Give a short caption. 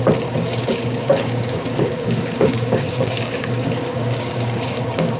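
Field snail meat frying in oil in a non-stick pan, a steady sizzle as it turns golden, with occasional taps and scrapes of a wooden spatula stirring it. A cooker hood fan hums steadily underneath.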